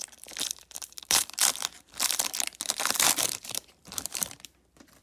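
Foil baseball card pack being torn open and its wrapper crinkled as the cards are pulled out: a run of irregular crackling tears that stops about four and a half seconds in.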